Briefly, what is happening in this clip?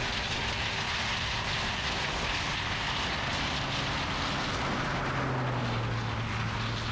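John Deere 7700 Turbo combine running while harvesting corn: a steady turbo diesel engine hum over a constant rushing noise.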